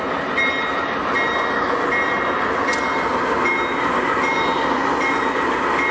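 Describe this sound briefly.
GE CW44AC (AC4400CW) diesel-electric locomotive running past with its 16-cylinder engine droning, plus a steady rumble of wheels on rail and a few sharp clicks.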